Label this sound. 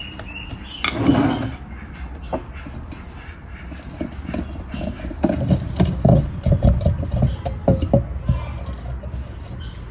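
kitchenware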